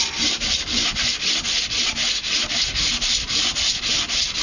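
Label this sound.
grinding wheel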